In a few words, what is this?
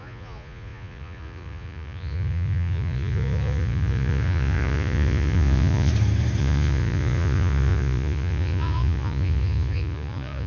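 vehicle engine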